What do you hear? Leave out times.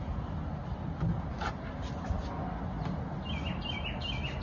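A songbird singing two short phrases, each a quick run of about five repeated chirps, over a steady low background rumble.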